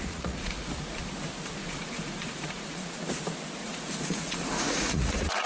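Scattered small clicks and taps as an aluminium shift knob is handled and screwed onto a car's gear lever, over a low steady hum that cuts off about five and a half seconds in, just after a dull thump.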